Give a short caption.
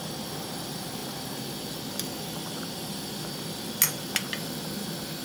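Large metal pot of sinigang broth at a rolling boil: a steady bubbling rumble.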